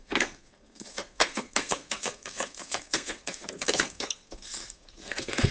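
Oracle card deck being shuffled by hand: a run of quick, irregular soft clicks and flutters of card on card for about four seconds, with a soft thump near the end.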